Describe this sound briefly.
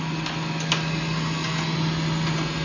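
Morus portable clothes dryer running just after being switched on: a steady motor hum under the rush of its fan and turning drum, growing slowly louder, kind of loud. A few sharp clicks sound over it.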